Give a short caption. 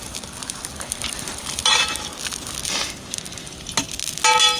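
Metal tongs clinking against a metal pan and plate as grilled potatoes are picked up and plated: scattered clinks, several of them ringing briefly.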